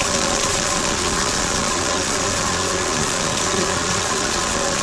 Vyžuonos, Lithuania, small dam
combined recording of small dam: omni and geophone